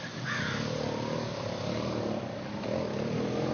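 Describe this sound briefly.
BMW RT-P police motorcycle's boxer-twin engine revving up and dropping back again and again as it is ridden hard through tight cone turns, with short tire squeals between the revs.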